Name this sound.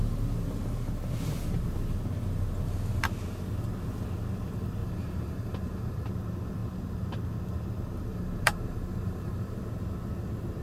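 car engine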